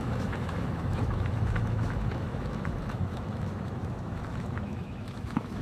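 Chevrolet sedan driving past across an asphalt lot, a steady run of engine and road noise, with wind on the microphone and a single light knock near the end.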